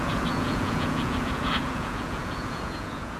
monheim, rheinwiesen, gänse
ansammlung von gänsen an einem frühlingsmorgen am hochwasser tragenden, windigen rheinufer
soundmap nrw:
social ambiences, topographic field recordings